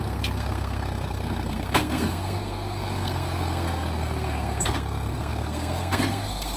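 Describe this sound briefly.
Diesel tractor engine running under load as it strains to pull a loaded sugarcane trailer that is stuck in soft soil.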